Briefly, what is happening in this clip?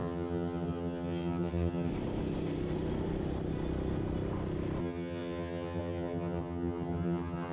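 Motorcycle engine running steadily while riding along a road, with other motor traffic close by.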